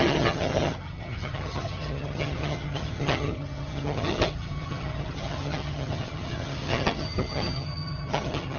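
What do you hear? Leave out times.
Inflated latex balloons squeaking and rubbing against each other as they are handled and twisted together into clusters, over a steady low hum.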